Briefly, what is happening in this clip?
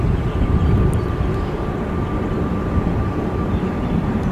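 Distant low rumble of an approaching EMD GP9 diesel locomotive's two-stroke engine, with a thin steady high tone over it.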